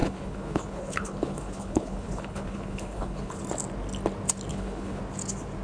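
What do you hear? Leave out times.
Close-miked eating sounds: soft chewing with sticky, wet mouth clicks and smacks from a soft Thai dessert, irregular and scattered, over a low steady hum.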